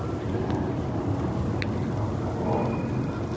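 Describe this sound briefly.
City street ambience.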